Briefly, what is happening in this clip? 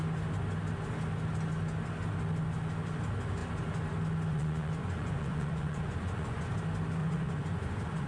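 Steady low hum inside a train driver's cab.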